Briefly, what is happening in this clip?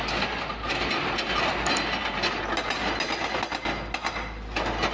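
Epiroc (Atlas Copco) hydraulic rock breaker on a Volvo 210 excavator hammering rock, a rapid, continuous rattle of blows.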